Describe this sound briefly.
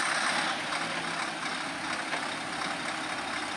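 Cat TH407 telehandler working as it tips chopped maize from its bucket into a lorry's trailer, machine noise throughout.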